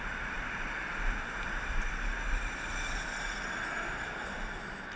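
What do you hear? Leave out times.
Aerosol spray-paint can hissing steadily as paint is sprayed onto a concrete pillar, over a low rumble of road traffic.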